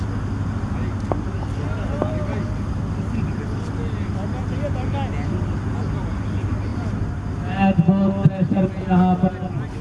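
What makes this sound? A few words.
hum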